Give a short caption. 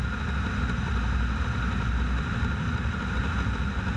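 Car driving at a steady cruising speed on a paved highway: even engine, tyre and wind noise with no shifts or changes in speed.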